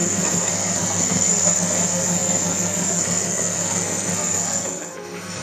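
Steady low hum with a thin, continuous high-pitched whine over it; the whine cuts off about four and a half seconds in and the hum goes on a little quieter.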